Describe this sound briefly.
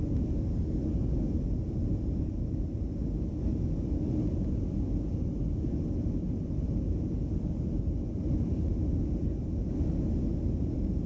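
Steady low rumble of a Boeing 737-500's CFM56-3 turbofan engines and airflow, heard inside the cabin over the wing during the climb after takeoff.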